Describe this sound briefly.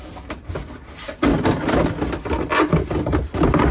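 Plastic inner fender liner being flexed and pulled out of a pickup's front wheel well.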